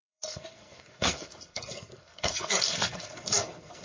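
An axe splitting firewood on a chopping block: three sharp hits a little over a second apart, the first the loudest, with split wood clattering between them.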